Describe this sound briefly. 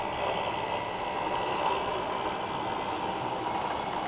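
Homemade CNC machine on furniture drawer slides running: a steady high whine from its motors.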